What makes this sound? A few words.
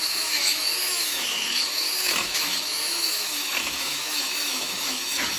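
angle grinder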